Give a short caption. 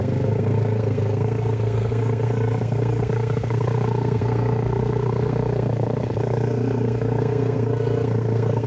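Suzuki Raider 150's single-cylinder four-stroke engine running steadily as the motorcycle is ridden at an even speed, its pitch holding level.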